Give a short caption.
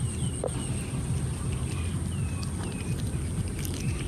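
Cats chewing raw fish close up, a dense irregular mouthing and crunching low in pitch.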